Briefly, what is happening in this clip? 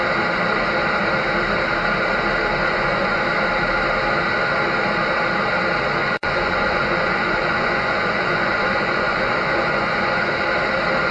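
Electric dryer running steadily: a continuous whooshing hiss of blown air with a fixed motor hum underneath.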